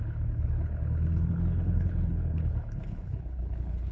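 Mitsubishi Delica L400 van driving slowly over a muddy, rutted lane, heard from inside the cab: a low engine rumble that swells through the first couple of seconds and eases off about three seconds in, with a few faint knocks.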